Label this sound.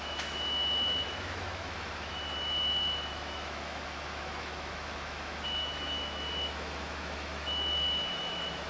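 boom lift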